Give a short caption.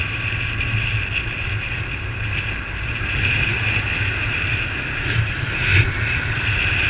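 Honda CBR125's small single-cylinder four-stroke engine running as the motorcycle is ridden along, with wind buffeting the camera microphone and a few knocks from bumps.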